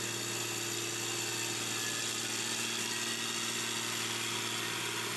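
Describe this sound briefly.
Dresser 850 motor grader's diesel engine running steadily as the grader pushes clay with its blade.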